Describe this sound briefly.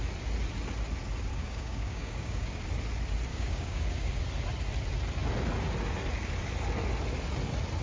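Heavy rain and road noise inside a moving semi truck's cab, over the low rumble of the engine: a loud, steady wash of sound.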